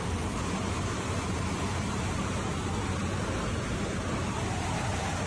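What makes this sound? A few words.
water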